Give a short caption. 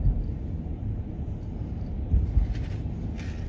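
Cabin noise of a moving car on a wet road: a steady low rumble of tyres and engine.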